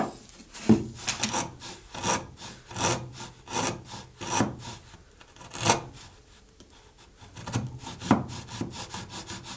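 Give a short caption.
Hand router plane cutting the wall of a mortice in wood, paring it flat.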